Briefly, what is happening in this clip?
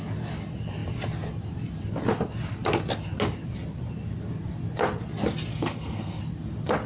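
Irregular light clicks and knocks over a steady low hum.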